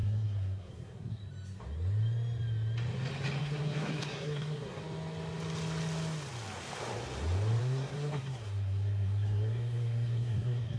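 Wheel loader's diesel engine revving up and down under load, climbing sharply twice (about one and a half seconds in and again after seven) as it shoves its bucket into a pile of crushed rock. Rocks grind and rush under the bucket through the middle.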